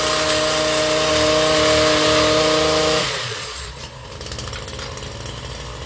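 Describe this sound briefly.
Gas-powered hedge trimmer.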